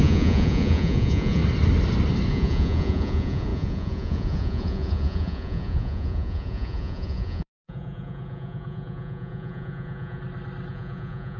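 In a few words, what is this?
freight train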